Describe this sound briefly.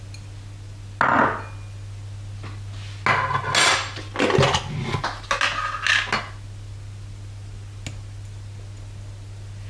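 Dishes and kitchen utensils being handled, clinking and knocking.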